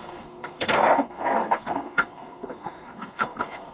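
Clothing rubbing and brushing against a body-worn camera, with a few knocks and one sharp click about three and a half seconds in.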